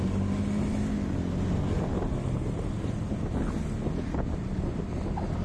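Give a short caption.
Motorcycle engine running steadily while riding, with wind noise on the microphone.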